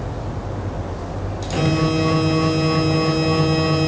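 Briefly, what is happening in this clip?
K8200 3D printer's Z-axis stepper motor running, turning the threaded rod through a misaligned motor-to-rod coupling.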